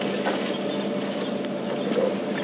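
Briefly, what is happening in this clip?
Elephants feeding at a fallen marula tree.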